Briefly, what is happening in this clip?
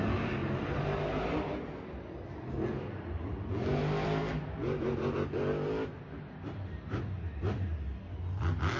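Grave Digger monster truck's supercharged V8 revving hard in repeated surges, the engine note climbing and falling as the throttle is worked.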